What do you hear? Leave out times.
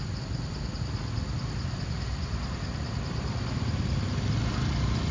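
Outdoor ambience: a steady low rumble with a continuous high-pitched insect buzz over it, and a few faint chirps now and then.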